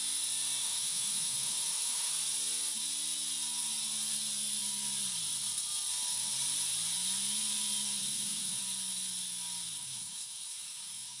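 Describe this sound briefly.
Ducati Multistrada 1200's L-twin engine revving.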